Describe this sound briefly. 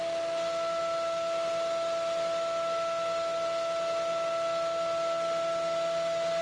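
Kitamura Mycenter 3XiF's 20,000 rpm CNC spindle running at high speed: a steady high whine over a hiss.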